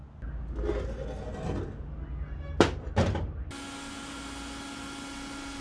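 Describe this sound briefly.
Abrasive blasting cabinet in use: a steady hiss from the blast gun over a steady hum.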